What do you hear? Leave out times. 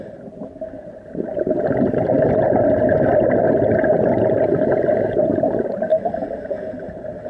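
Scuba breathing heard underwater through the camera.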